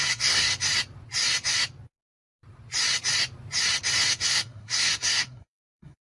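Harsh, rasping chatter of a treepie (chim khách): short grating notes, about three a second, in two runs with a brief silence between them about one and a half seconds in. The calls stop about a second before the end.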